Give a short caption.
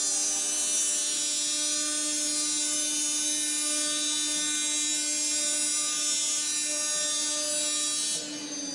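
CNC router spindle with its fifth tool freshly loaded by the automatic tool changer.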